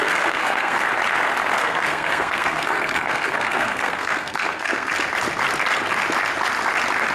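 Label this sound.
applause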